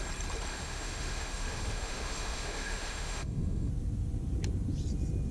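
Water rushing and splashing past the hull of a moving fishing kayak over a steady low rumble. About three seconds in it cuts off suddenly, leaving only the steady low rumble with a few light clicks.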